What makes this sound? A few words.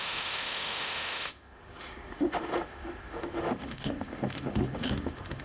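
helium tank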